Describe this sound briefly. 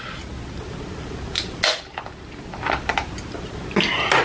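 Lobster claw shell being picked apart with a metal seafood fork: several sharp cracks and clicks.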